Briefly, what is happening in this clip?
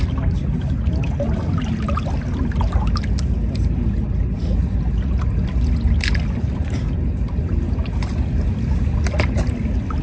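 Small waves lapping and trickling among shoreline rocks, a steady low wash broken by a few sharp ticks of water.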